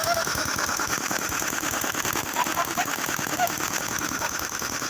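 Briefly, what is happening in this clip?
Engine-driven water pump running with a rapid, steady chugging, pumping water out of a ditch.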